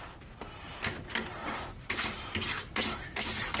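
Sink strainer locknut being spun by hand onto the threaded strainer body: a rasping rub of the threads and friction ring, with scattered short clicks and scrapes.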